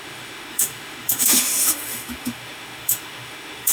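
About five sharp computer mouse clicks at irregular spacing, made while selecting and dragging shapes on screen.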